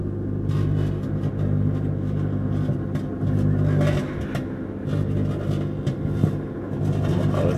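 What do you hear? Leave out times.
Microwave oven running with a steady hum.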